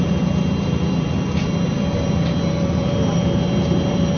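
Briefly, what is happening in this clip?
Motorised honeycomb bed (Z-table) of a Thunder Laser Nova 35 laser cutter being driven up or down by its motors: a steady hum with a faint steady whine, tested to confirm the bed works.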